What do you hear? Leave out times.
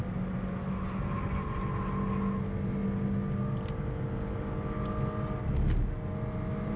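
Honda Civic VTi's 1.6-litre B16 VTEC four-cylinder heard from inside the cabin on track, revving high through the gears: its pitch climbs under acceleration and drops at each upshift, over steady road and wind noise.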